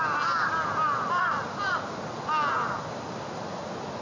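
A bird calling over and over, a run of short calls about two a second that stops a little before three seconds in.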